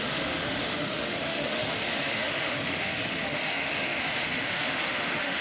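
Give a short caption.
Twin jet engines of a Brussels Airlines Airbus A320 at taxi power: a steady whine and rush that grows a little louder as the aircraft comes closer.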